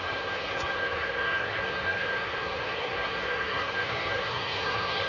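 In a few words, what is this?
jet engine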